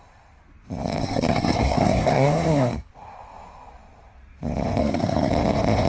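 Sleeping kitten snoring in slow, even breaths. Two long loud snores start about half a second in and about four and a half seconds in, with quieter breaths between them. The first loud snore ends in a wavering, buzzy tone.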